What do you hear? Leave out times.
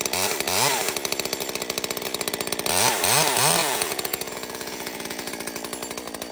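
Stihl MS 201T top-handle two-stroke chainsaw being pull-started.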